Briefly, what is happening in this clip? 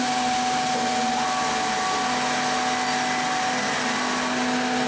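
Three-spindle CNC mortising machine running, its spindle motors giving a steady high whine that swells a little now and then as the bits cut mortises into wooden chair parts.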